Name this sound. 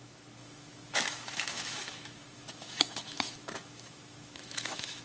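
plastic packaging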